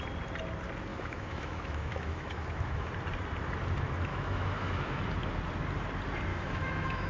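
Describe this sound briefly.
Puppies lapping and slurping milk from feeding bowls, a run of small wet clicks, over a low rumble of wind on the microphone.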